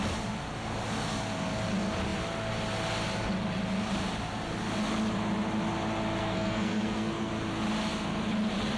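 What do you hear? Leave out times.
Small fishing boat running at speed across choppy water: a steady engine hum under the rush of water.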